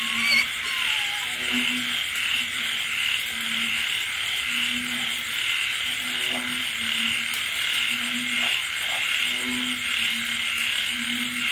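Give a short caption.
A night chorus of frogs and insects: a dense, continuous high trilling chorus.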